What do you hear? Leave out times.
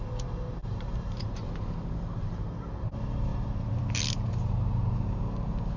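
A steady low motor hum, like a running engine, under faint clicks and a couple of short scraping hisses as small metal parts of a rivet-nut tool are handled.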